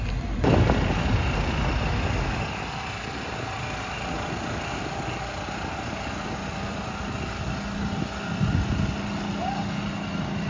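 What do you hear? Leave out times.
Outdoor traffic ambience: a steady wash of noise with a vehicle engine running steadily through most of it.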